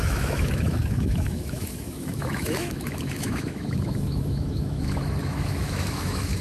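Shallow muddy water splashing and sloshing as a woven basket and a man's hands work through it, with a low rumble of wind on the microphone.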